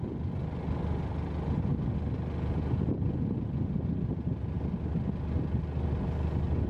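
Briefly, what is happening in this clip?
Safari vehicle's engine running with a steady low rumble.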